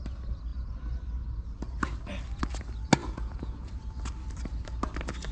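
Tennis play on a court: a string of sharp knocks from about two seconds in, which are ball bounces and footsteps, with one loud racket-on-ball strike a little past three seconds. A steady low rumble runs underneath.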